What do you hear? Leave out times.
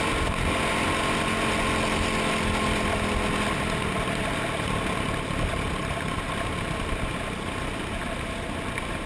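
Racing kart engine running under way, heard from the onboard camera over rushing wind noise.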